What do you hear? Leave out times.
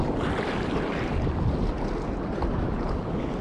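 Wind buffeting the microphone over the wash of small waves in shallow sea water.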